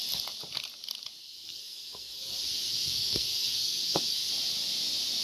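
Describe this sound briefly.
Small plastic cream jars and lids clicking and knocking as they are handled.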